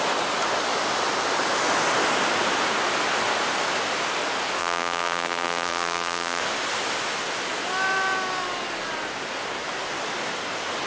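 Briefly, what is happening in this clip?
Ocean surf washing steadily onto the beach.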